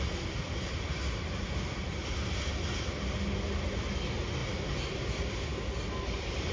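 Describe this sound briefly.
Freight train of tank cars rolling over an elevated viaduct: a steady loud rumble of wheels on rail.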